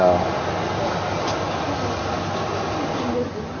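Sweet potato balls sizzling in a wok of hot oil with a steady hiss, just after being dropped in at the start of frying.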